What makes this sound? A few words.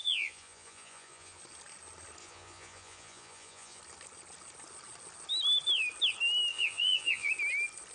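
water and songbird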